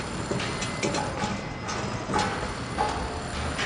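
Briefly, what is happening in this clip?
Construction site ambience: irregular sharp knocks and bangs from work on the site over a steady low rumble of machinery.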